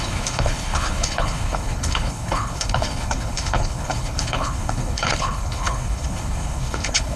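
Jump rope skipping on a concrete patio: a short, sharp tap about every three-quarters of a second as the rope strikes the ground, with a few quicker taps near the end.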